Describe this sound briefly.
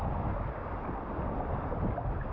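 Water rushing along a fibreglass waterslide flume as a rider slides down it, with wind buffeting the microphone: a steady, dense wash of noise.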